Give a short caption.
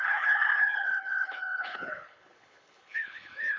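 A rooster crowing.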